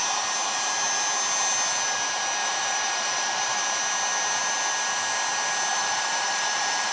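Heat gun running steadily, an even blowing hiss with a thin high whine. It is heating the magnesium crankcase around the bearing bore so the tight crankshaft bearing can be pressed in.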